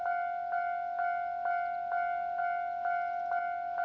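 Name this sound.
train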